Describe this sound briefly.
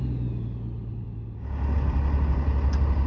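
Heavy truck engines idling low.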